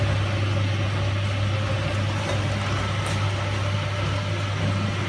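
Miele G 560 dishwasher's wash pump running with a steady low hum while water comes in for the pre-wash.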